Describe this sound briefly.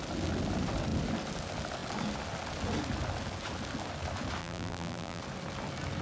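Steady hiss of light rain falling.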